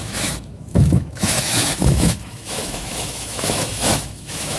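Thin plastic bag rustling and crinkling as it is handled and filled, with two dull thumps about one and two seconds in.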